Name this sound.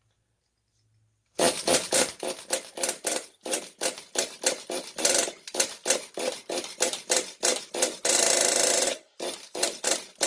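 pull starter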